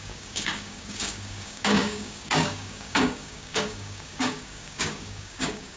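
Evenly spaced sharp ticks or knocks, about three every two seconds, starting about half a second in; the strongest comes about one and a half seconds in.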